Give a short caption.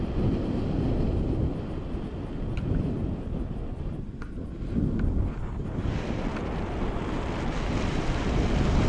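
Wind from a paraglider's flight rushing over the camera microphone: a loud, gusting rumble.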